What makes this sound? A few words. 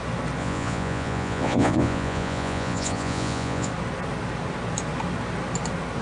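computer mouse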